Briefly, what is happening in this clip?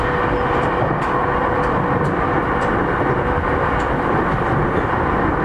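JR East E231 series 3000 electric train heard from inside the car, running at steady speed. A continuous rumble of wheels on rail lies under a steady hum, with a few faint clicks.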